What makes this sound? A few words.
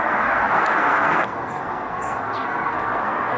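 ambient noise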